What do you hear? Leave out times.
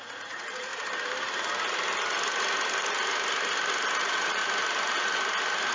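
A click.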